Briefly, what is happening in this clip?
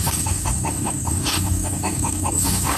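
Two dogs playing in grass, panting with mouths open, with scuffling and rustling as they move.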